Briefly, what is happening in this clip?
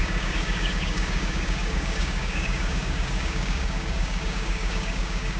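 Brainwave-entrainment (binaural-beat) track: steady low droning tones with a fast pulsing beat, under a hiss-like wash of noise, slowly fading out.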